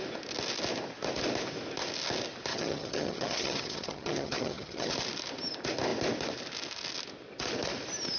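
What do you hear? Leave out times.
Fireworks display: aerial shells bursting in quick succession with bangs and crackling.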